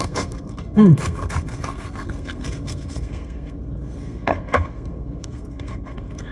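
Knife cutting through a crisp, pan-charred tortilla wrap: a quick run of crunchy crackles, then softer crinkling and scratching as the wrap is worked apart. Two sharp clicks come about four and a half seconds in.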